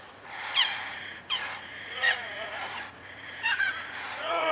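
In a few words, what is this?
puppy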